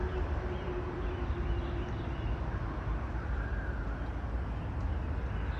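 Steady outdoor background rumble and hiss, with a faint hum that fades out about two seconds in and a few faint high bird chirps.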